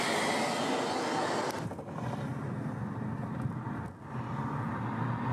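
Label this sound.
vacuum cleaner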